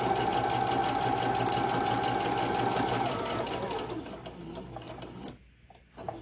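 Singer Modern Quilter electric sewing machine stitching steadily with a constant whine, stopping about three seconds in. A few faint clicks follow near the end.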